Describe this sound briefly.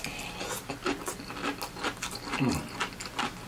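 A person biting into and chewing crispy fried chicken close to the microphone, with many sharp crunches of the fried breading.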